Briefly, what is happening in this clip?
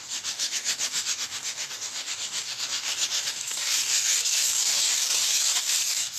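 Dry cement block crumbling between the hands in irregular gritty crunches, the powder pattering onto a plastic colander.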